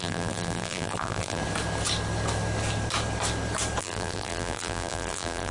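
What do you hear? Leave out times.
Playing cards being shuffled and handled at a poker table.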